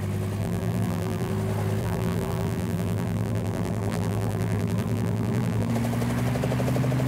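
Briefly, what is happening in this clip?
Small helicopter running on the ground, its rotor spooling up: the engine pitch steps up a little and the rapid, even chop of the rotor blades grows steadily louder.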